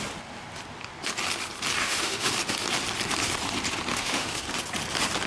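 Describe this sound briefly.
Insects trilling steadily in the background.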